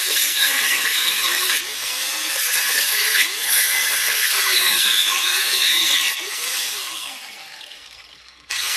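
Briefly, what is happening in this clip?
Parkside PWS 125 E4 angle grinder with a cut-off disc cutting through rusty steel: a loud, harsh hiss of the disc on metal, with the motor's pitch dipping and recovering as the disc bites.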